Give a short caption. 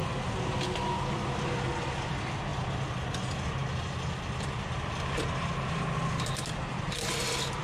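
Semi-truck diesel engine idling steadily.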